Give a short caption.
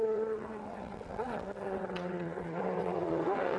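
Racing motorcycle engines at high revs going past.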